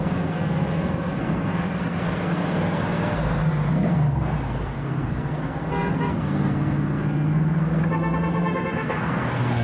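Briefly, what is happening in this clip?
Cars and trucks passing on a street, with a steady traffic rumble.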